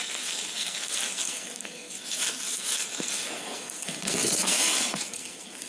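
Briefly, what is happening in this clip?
Footsteps and rustling through forest undergrowth and leaf litter, with scattered small crackles.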